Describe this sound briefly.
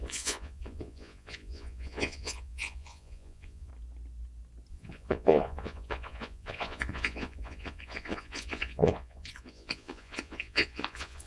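Close-miked chewing of soft bread, with many small wet mouth clicks and crunches.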